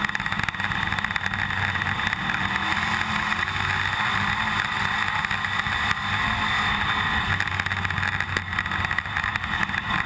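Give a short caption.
IMCA stock car's V8 engine running hard at racing speed, heard from inside the cockpit, with the in-car camera rattling throughout.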